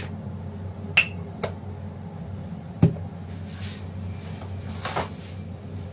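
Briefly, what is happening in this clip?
Glass sauce bottles and jars being handled and set down on a kitchen counter: a handful of short knocks and clinks.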